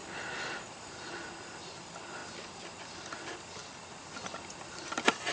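Steady hiss with faint handling noise as a steel header bolt is turned by hand into the cylinder head's bolt hole, with a couple of sharp metallic clicks near the end.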